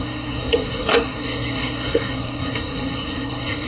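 Crickets chirping in a steady high trill, with a faint click just under a second in and a loud, sharp click about a second in.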